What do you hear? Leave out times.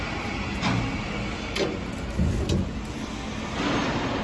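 A boat's hatch lid being handled and lifted.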